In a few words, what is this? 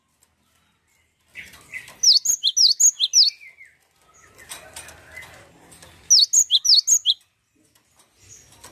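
tit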